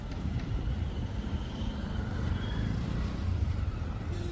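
Outdoor street ambience: a steady low rumble of road traffic.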